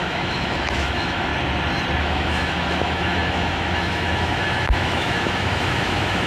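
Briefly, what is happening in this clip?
GO Transit bilevel passenger coaches rolling past as the train pulls out of the station: a steady low rumble with a few sharp metallic clanks.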